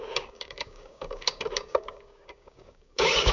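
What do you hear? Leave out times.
KTM 530 EXC dirt bike's single-cylinder four-stroke engine, heard from beside the muffler.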